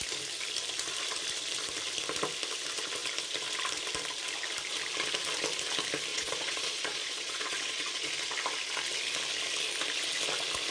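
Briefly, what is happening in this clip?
Cubes of raw pork frying in hot cooking oil in a stainless steel pot.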